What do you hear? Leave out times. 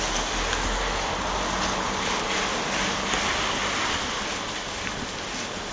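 Wind buffeting a handheld camera microphone, an uneven low rumble over a steady outdoor hiss.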